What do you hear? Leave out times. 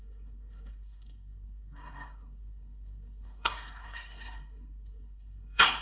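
Metal spoon working soft trifle on ceramic plates: faint wet squishes.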